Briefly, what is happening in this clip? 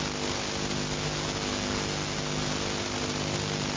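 Steady hiss and electrical hum.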